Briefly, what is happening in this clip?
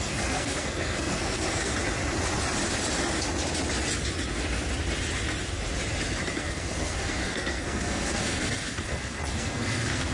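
Freight train cars rolling past in a steady heavy rumble, with wheels clicking over rail joints now and then.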